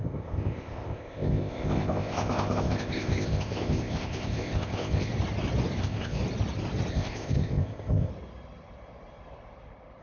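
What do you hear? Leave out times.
LNER express passenger train passing through the station at speed.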